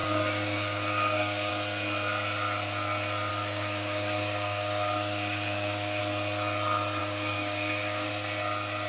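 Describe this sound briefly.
Motorized backpack mist blower running steadily: its two-stroke engine and fan hold one constant pitch while it blows a spray mist.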